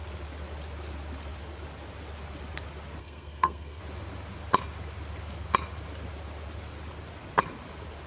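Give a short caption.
Cleaver chopping skinned snake meat on a round wooden cutting board.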